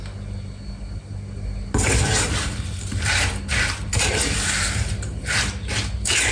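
Silicone spatula stirring diced strawberries and sugar in a small non-stick saucepan: a series of irregular scraping strokes starting about two seconds in, over a low steady hum.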